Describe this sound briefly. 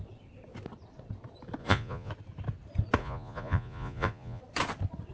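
Irregular clicks, taps and knocks of plastic and metal as the plastic rear handle housing of an old Stihl chainsaw is worked loose and the saw body is shifted on a metal workbench. There is an occasional dull thud.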